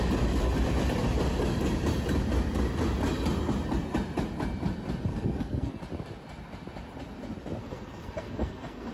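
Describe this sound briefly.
Freight train's cars rolling past at speed: a low rumble with the clickety-clack of wheels over rail joints.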